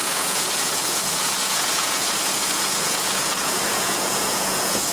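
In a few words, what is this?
vacuum cleaner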